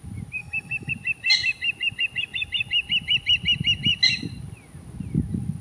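Osprey calling: a rapid run of short, high chirps, about five a second, that grows louder and stops about halfway through. Two sharp clicks come during the call, the second one the loudest sound.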